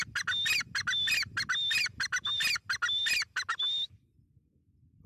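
Grey francolin (teetar) calling: a rapid run of loud, repeated harsh phrases, each with a high held note, about two a second, stopping about three and a half seconds in.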